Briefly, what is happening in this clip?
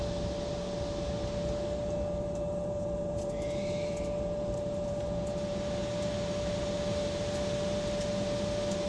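Cabin noise inside an Embraer 170 taxiing at low speed: its General Electric CF34 turbofans run at idle with a steady whine over a rumble and the rush of cabin air.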